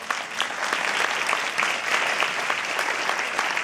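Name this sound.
applause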